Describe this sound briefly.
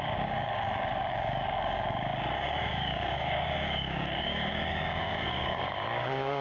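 Dirt bike engine heard up close on a trail ride, its pitch rising and falling with the throttle.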